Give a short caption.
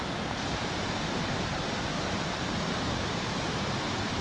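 Steady rushing noise of falling water, slowly getting louder.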